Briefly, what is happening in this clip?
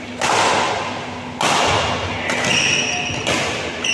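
Badminton rackets hitting the shuttlecock in a doubles rally.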